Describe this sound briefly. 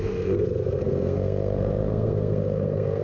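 Honda TRX250R's two-stroke single-cylinder engine being ridden hard, its pitch rising and falling again and again as the throttle is opened and closed.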